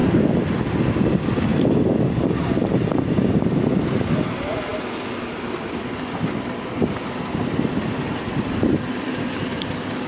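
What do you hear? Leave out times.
Wind buffeting the microphone in uneven gusts.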